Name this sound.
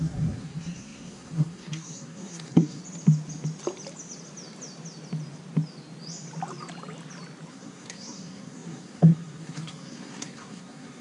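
kayak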